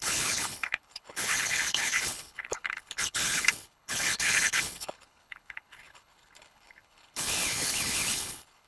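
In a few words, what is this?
power tool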